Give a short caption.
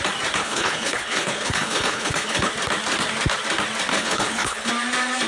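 Nerf Rhino-Fire blaster firing foam darts fully automatically from its twin motor-driven flywheel barrels: a loud click.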